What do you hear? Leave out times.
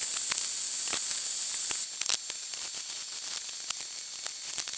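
Steady high hiss with scattered light clicks and taps.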